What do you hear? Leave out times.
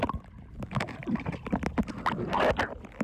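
Pool water heard by a submerged camera: splashing and knocking of water against the camera.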